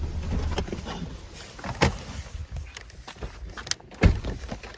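Low rumble of the car running, heard inside the cabin, fading after about a second. A car door is then opened, with clicks and knocks, and a heavy thump about three and a half seconds in, the loudest sound, as the door is shut.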